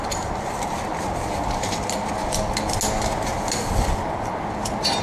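Light, scattered metallic clinks of climbing carabiners and rope hardware over a steady low rushing of wind on the microphone, with a dull knock about three and a half seconds in.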